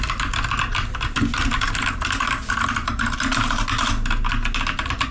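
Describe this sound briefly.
Fast, continuous typing on a budget compact mechanical keyboard with brown switches: a dense run of key clicks with spring noise audible in the switches, a sign of a cheap board.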